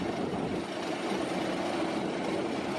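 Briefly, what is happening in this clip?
Steady jet aircraft noise on the airport apron: a continuous mechanical drone with a faint high whine over it.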